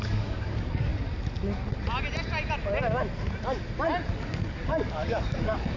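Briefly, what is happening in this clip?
Players shouting and calling out during a football match.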